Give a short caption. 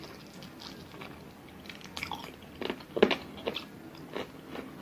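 A person biting and chewing fried chicken wings coated in spicy sauce: scattered short bites and chewing sounds.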